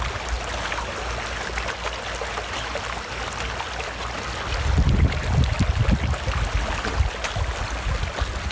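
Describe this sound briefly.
Water sloshing and trickling over the deck of a swamped boat.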